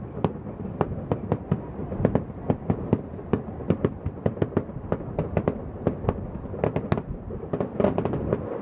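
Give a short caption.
Fireworks display going off.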